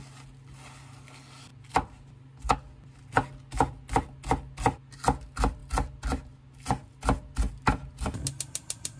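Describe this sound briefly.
A knife chopping on a wooden cutting board: evenly spaced strikes that speed up into a quick run.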